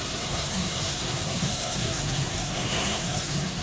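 Chicken simmering in salsa and broth sauce in a skillet, sizzling with a steady hiss.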